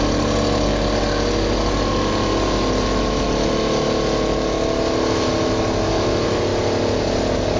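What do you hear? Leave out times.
Richpeace single-needle automatic quilting machine running in production, a steady mechanical hum of its sewing head and drives.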